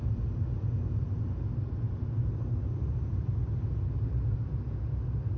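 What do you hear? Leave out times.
Steady low rumble of a car driving, heard from inside the cabin: tyre and road noise on a wet, slushy winter road.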